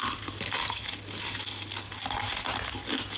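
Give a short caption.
Hard ice frozen in a plastic water bottle being bitten and chewed: a dense, irregular run of sharp crunches and cracks as pieces snap off and are ground between the teeth.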